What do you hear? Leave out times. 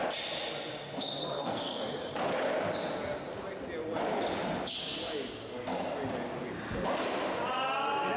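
Racketball rally: the ball struck by rackets and smacking off the court walls in quick irregular hits, with short high squeaks from shoes on the wooden floor.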